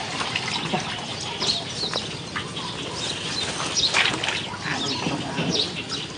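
Small birds chirping over outdoor background noise, with a few light splashes as a plastic basket is dipped into a pond.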